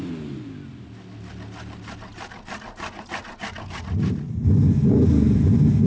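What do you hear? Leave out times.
Car engine starting and revving.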